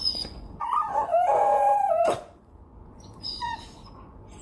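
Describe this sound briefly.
A Staffordshire bull terrier whining in a series of four high, wavering calls.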